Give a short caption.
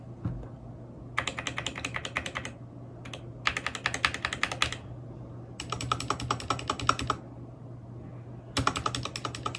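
Typing on a 60% mechanical keyboard (Epomaker SK61) fitted with lubed Gateron optical black linear switches and case foam.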